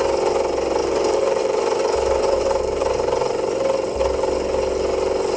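Proxxon FF 230 milling machine running with a small end mill facing a flat screw seat in a silver-steel shaft part, a steady motor whine.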